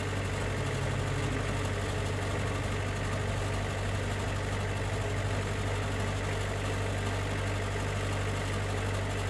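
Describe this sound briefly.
Portable sawmill's engine running steadily at an even speed.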